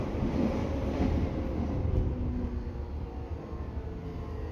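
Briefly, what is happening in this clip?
Seibu 6000 series electric train with Hitachi GTO-VVVF traction equipment running, heard inside the car near the line breaker.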